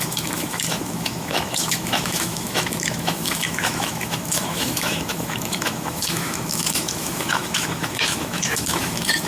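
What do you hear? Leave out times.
Two people eating chicken biryani with their hands: chewing and biting mouth sounds with many small sharp clicks and taps of fingers and rice on steel plates, over a faint steady low hum.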